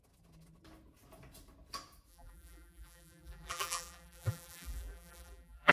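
Screwdriver working the hinge screws of a toilet seat loose, with faint scattered clicks, scrapes and creaks that grow busier in the second half. A single sharp knock comes near the end.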